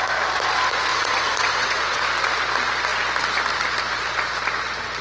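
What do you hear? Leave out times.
Audience applauding in a large hall.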